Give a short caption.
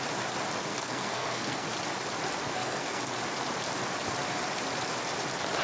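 Heavy rain pouring steadily onto a waterlogged lawn, splashing into standing water and puddles.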